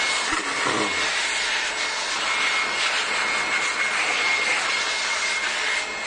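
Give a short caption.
Handheld electric air blower switched on, spinning up to a steady high whine over a strong rush of air as it blows dust out of an opened colour laser printer.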